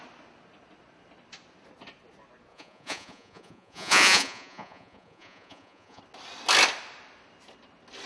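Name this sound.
power tool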